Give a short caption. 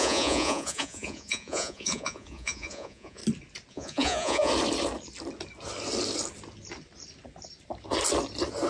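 Two people slurping thukpa noodles from bowls.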